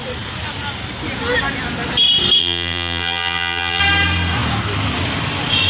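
A vehicle horn sounds in street traffic, held steady for about two seconds around the middle, with shorter honks before and after it. Voices of passers-by and traffic noise run throughout.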